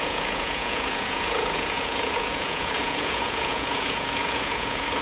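Pneumatic impact wrench running continuously on the track hub's lock nut, loosening it after the cap is off. It stops abruptly at the end, its pitch falling briefly as it spins down.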